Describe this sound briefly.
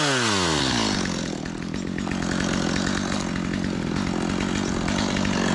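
Chainsaw idling steadily.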